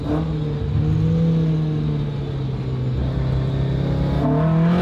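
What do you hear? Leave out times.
Toyota AE86 Trueno's swapped-in 3S-GE BEAMS four-cylinder engine, heard from inside the cabin while driving. The engine note rises under acceleration and drops back at gear changes.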